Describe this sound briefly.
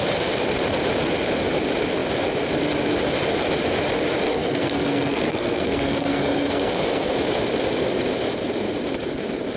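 Spec Racer Ford's four-cylinder engine heard onboard under a heavy hiss of wind and rain spray.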